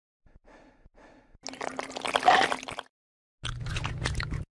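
Wet mud squelching and sloshing in short separate bursts, with the loudest burst about two seconds in.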